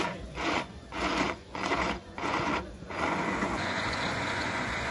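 Electric countertop blender chopping watermelon and pineapple chunks. It runs in short bursts about twice a second, then settles into a steady run from about three seconds in as the fruit turns to juice.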